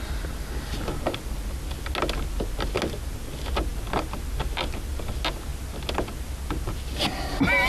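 Fingernails picking and peeling dried crack filler and colour coating off a vinyl dashboard: irregular small clicks and scratches, with a louder knock and a brief squeak near the end. The cheap repair compound is lifting off the vinyl instead of holding.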